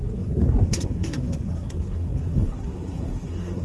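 A boat engine running at idle, a steady low hum, with wind buffeting the microphone and a few light knocks about a second in.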